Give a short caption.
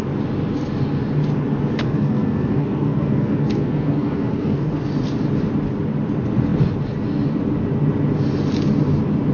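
Steady road and tyre rumble inside the cabin of an Opel Mokka-e electric car driving at town speed. It grows slightly louder as the car speeds up, with a few faint clicks.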